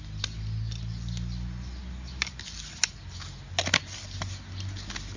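A spoon and a plastic sugar jar being handled, giving a few scattered sharp clicks and taps, the loudest pair about three and a half seconds in, over a steady low hum.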